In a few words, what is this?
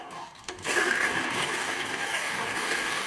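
reel mower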